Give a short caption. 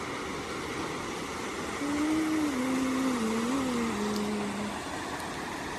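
Steady rush of surf and wind on a sandy beach.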